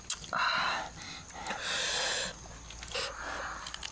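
Breathy mouth sounds of people eating: noisy breaths in and out through the mouth between bites, with a sharp click near the start.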